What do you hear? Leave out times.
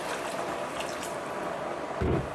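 Shrimp and vegetables sizzling in an electric skillet as tom yum paste and liquid are spooned in and stirred.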